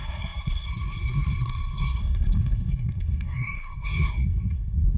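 Distant celebratory noise from spectators: a long steady pitched note lasting about three seconds, then two short rising-and-falling whoops. Underneath is a low rumble of wind on an outdoor microphone.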